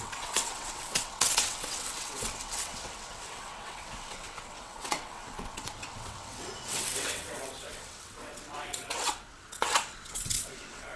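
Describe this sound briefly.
Plastic wrapping on a baseball card box being torn and crinkled by hand, with scattered sharp crackles and light taps of cardboard packaging.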